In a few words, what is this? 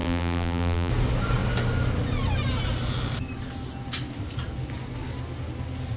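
machine hum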